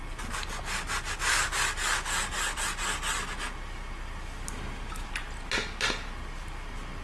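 A watercolor brush scrubbing quickly back and forth, several strokes a second, mixing a deeper blue-green paint. The scrubbing stops about halfway through, and two sharp taps follow soon after.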